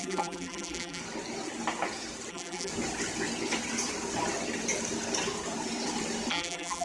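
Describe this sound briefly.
Wooden spatula stirring chicken and broccoli through a simmering sauce in a cast-iron skillet: a faint, steady sizzling hiss with a few light knocks of the spatula against the pan.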